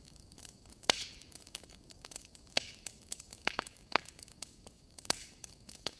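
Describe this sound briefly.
Crackling fire.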